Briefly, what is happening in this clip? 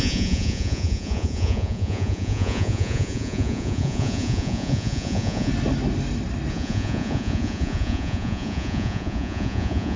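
Class 56 diesel locomotive with a Ruston-Paxman sixteen-cylinder engine hauling a heavy rail crane past.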